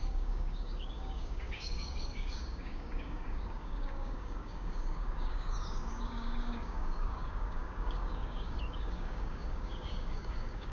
Pergola, Malvern, UK - Early Morning Ambience
5am, the first birds and the last owls, shots, ducks land and take off, traffic begins.